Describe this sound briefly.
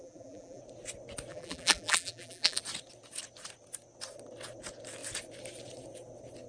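Glossy slime squished, folded and stretched by hand: dense sticky crackling and popping clicks.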